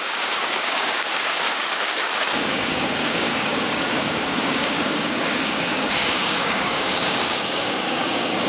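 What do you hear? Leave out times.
MV-22B Osprey tiltrotor engines and proprotors running, a steady rushing noise with wind. Its tone shifts abruptly a few times.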